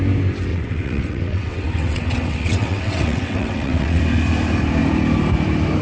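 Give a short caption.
A motor engine running steadily and gradually getting louder, with a few sharp clicks over it.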